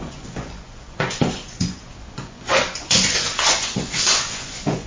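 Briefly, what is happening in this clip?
Hands handling cardboard trading card boxes and cards: a string of sharp crackles and taps.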